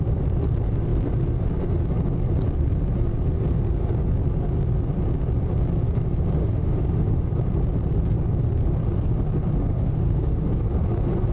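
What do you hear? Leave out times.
Steady low rumble of a moving car, engine and tyre noise heard from inside the cabin, with no changes or sudden sounds.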